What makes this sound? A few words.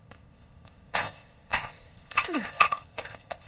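fish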